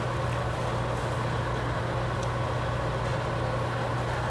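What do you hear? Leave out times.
Steady hum and rush of a tabletop barbecue grill's overhead ventilation hood drawing off the smoke, with a few light clicks of chopsticks and dishes.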